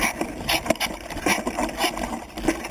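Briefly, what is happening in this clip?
Mountain bike clattering and rattling over a rough forest trail, with many sharp knocks.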